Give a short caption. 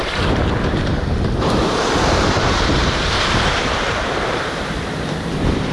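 Ocean surf washing in and out over the shallows, with wind buffeting the microphone in a steady low rumble.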